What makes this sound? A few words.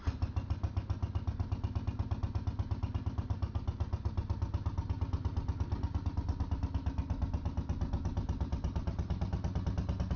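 tractor engine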